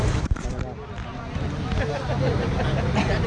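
Men's voices talking over a steady low rumble, with a single sharp knock just under half a second in.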